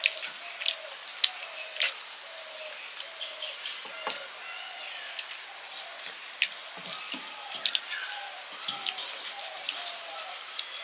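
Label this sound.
eating by hand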